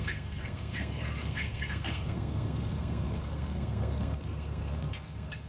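Rice frying and sizzling in a wok, with a metal spatula scraping and clanking against the pan in quick strokes for the first couple of seconds, then a few scattered clinks. A steady low rumble runs underneath.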